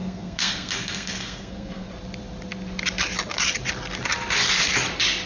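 A few light clicks and scratchy rustles of a small toy ball skittering across a hard wooden floor as a cat goes for it, with a sharp click about half a second in and a cluster of them later on.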